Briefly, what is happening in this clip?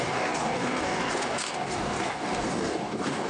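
Electric tram running along the track, with a steady whine and wheels clicking over the rail joints.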